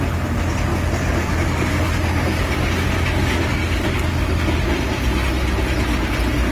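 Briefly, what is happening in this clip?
Heavy machinery running steadily: a Volvo EC380DL excavator's diesel engine and a tracked mobile rock crusher working together, with a rattling, crunching din as broken stone is dug and fed through the crusher.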